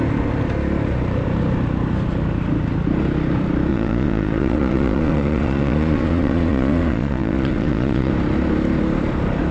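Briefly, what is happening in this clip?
Honda CRF450RX dirt bike's single-cylinder four-stroke engine running under way on a gravel trail. Its pitch rises and falls with the throttle and gear changes.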